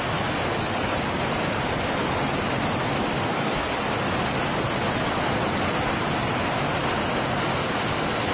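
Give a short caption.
Torrential rain pouring down, a steady, even rush of noise that does not let up.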